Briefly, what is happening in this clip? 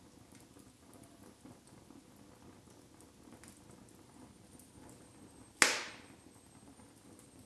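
Split firewood logs burning in a fireplace.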